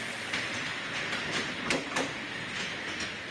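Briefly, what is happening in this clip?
Steam hissing from a heritage steam train.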